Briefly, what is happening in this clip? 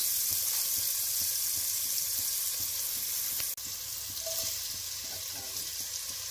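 Chopped vegetables frying and sizzling in hot oil in a pan as they are stirred.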